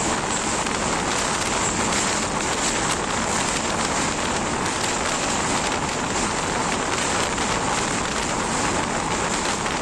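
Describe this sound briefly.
Train running across a steel truss bridge, a steady, unbroken noise of the coach in motion, with wind buffeting the microphone through the open barred window.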